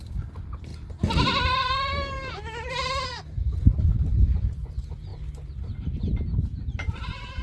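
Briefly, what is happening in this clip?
Goats bleating: four quavering calls.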